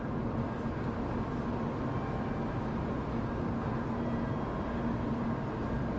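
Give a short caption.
Busy Shinkansen platform ambience: a standing bullet train's steady hum under a general din of the station.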